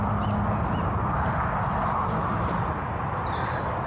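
Steady outdoor background noise with three faint, short bird chirps in the first second and a few faint light clicks.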